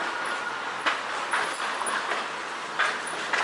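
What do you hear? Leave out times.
Tatra tram rolling past.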